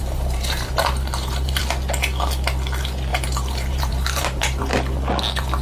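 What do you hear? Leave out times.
Close-miked chewing of spicy rabokki and fried dumplings: wet mouth sounds with crunches and sharp clicks scattered throughout, over a steady low electrical hum.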